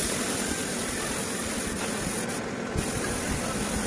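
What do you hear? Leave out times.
Compressed-air spray gun hissing steadily as it sprays glue onto sofa foam.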